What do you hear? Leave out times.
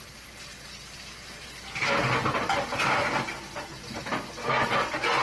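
Kitchenware clattering.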